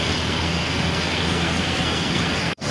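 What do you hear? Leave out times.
Diesel bus engine running steadily at low revs, a deep even hum.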